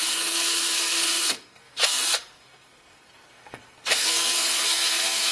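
Handheld power drill with a small bit boring holes into a wood block, running at a steady whine. It runs for about a second and a half, gives a short burst, then after a pause starts a second long run about three and a half seconds in.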